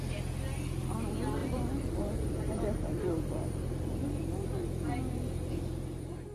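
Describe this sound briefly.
Steady low drone of an airport shuttle bus heard from inside the cabin while it drives.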